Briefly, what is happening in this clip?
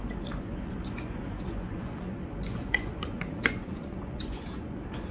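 A white soup spoon clicks and scrapes against a container as thick mushroom gravy is scooped out, with a few sharp clicks.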